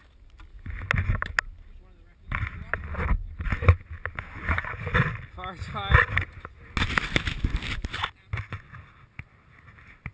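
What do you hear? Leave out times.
Indistinct voices close to the microphone.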